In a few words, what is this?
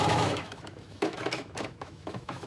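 sewing machine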